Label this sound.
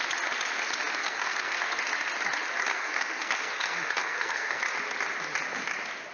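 applause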